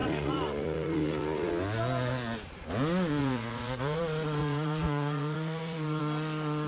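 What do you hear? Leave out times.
Enduro dirt bike engine idling steadily.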